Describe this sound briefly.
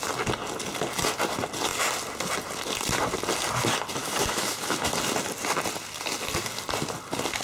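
Bubble wrap and taped paper wrapping crinkling and crackling as hands twist and pull at it to unwrap a small parcel.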